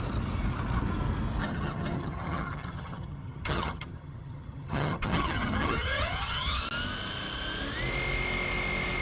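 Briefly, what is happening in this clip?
Large-scale RC truck's brushless electric motor and tyres: a varying whine with tyres scrubbing on tarmac as it slides on low-grip tyres.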